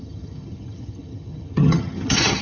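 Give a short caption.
A vinegar jug and ceramic measuring cup handled on a table.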